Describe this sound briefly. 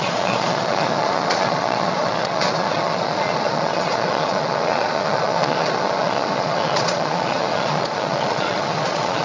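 Hot sugar-glazed bacon sizzling steadily on a foil-lined baking tray.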